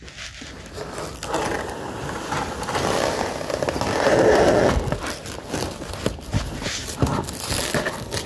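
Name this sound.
plastic wrap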